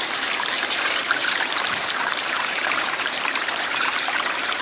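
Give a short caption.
A stream flowing steadily: an even rush of running water with fine trickling and splashing, and little deep rumble.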